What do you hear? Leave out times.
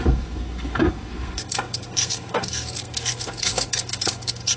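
A sweet potato being prepared.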